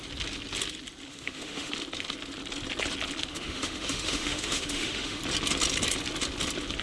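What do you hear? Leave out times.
Mountain bike riding along a dirt singletrack: tyres rolling over dirt and dry leaves under a steady rushing noise, with the chain and bike rattling and clicking over bumps, and a few louder knocks.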